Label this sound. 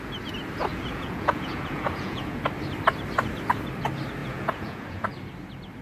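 chicks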